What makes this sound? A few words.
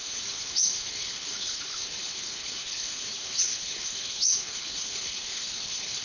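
bird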